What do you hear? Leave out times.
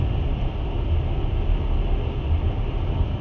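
Passenger train running along the track, heard from inside the carriage as a steady rumble.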